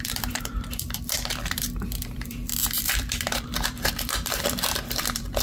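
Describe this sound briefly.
Foil wrapper of a Pokémon card booster pack being torn open and crinkled in the hands.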